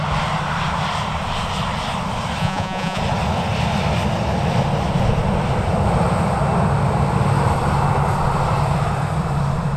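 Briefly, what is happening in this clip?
Airliner engines running loud and steady at close range.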